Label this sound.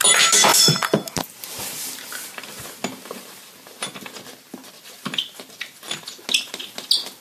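power drill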